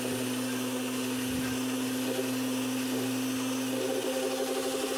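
Mondial Bella Massa stand mixer running at a steady pitch, its twin beaters whisking two eggs in the plastic bowl; a slightly higher note comes up about four seconds in.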